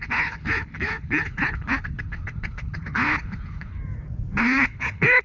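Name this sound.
duck call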